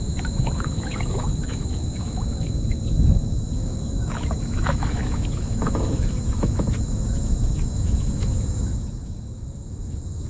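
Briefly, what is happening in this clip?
Water sounds around a fishing kayak.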